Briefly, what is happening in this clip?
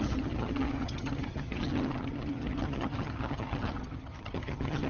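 Electric mountain bike ridden down a dirt singletrack: tyres rolling over dirt and bumps, with the bike rattling and frequent short knocks, under a steady hum.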